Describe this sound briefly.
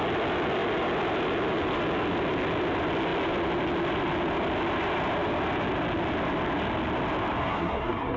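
Harrier jump jet's Pegasus turbofan at high power, a loud steady jet roar as the aircraft accelerates away.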